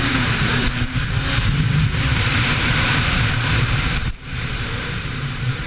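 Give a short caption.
Lynx Rave RE 850 E-TEC snowmobile's two-stroke twin engine running under way, its revs climbing and falling back several times as the throttle is opened and eased off.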